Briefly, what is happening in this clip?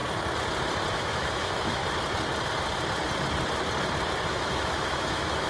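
Fire engine's engine running steadily, mixed with the noise of the fire and wind.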